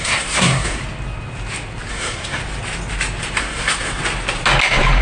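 Clacks and knocks from handling the push bar of a steel fire door's panic device, the loudest a sharp knock with a low thud about three-quarters of the way through, over a faint steady hum.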